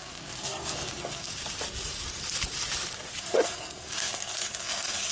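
Dry grass tinder and dry leaves rustling and crinkling as a burning tinder bundle is handled with gloved hands and pushed into a metal fire pit. There is one short, sharp knock about three and a half seconds in.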